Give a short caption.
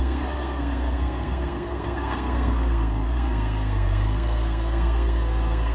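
Diesel engine of a Hyundai Robex 1300W wheeled excavator running steadily as it digs and loads soil into a tractor trolley. A few short sharp knocks stand out now and then.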